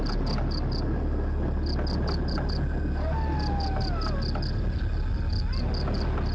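Crickets chirping in short runs of quick pulses over a loud, steady low drone, as in a night-time horror soundscape. A few falling whistle-like tones come in about halfway through and again near the end.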